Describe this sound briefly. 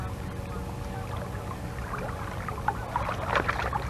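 Small waves lapping at the rocks of a seawall over a low steady rumble.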